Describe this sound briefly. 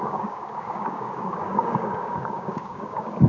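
Muffled underwater noise picked up through a waterproof phone case: water gurgling and rushing around the case, with irregular dull thumps as the case is moved and a steady faint hum underneath.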